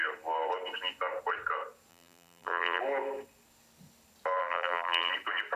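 Only speech: a thin, narrow-band voice talking, with two short pauses in the middle.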